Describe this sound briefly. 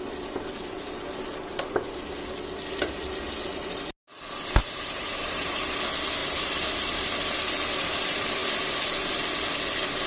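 Taro-stem, potato and dried-fish curry simmering and sizzling in a non-stick pan, a steady hiss with a steady hum underneath and a few light clicks.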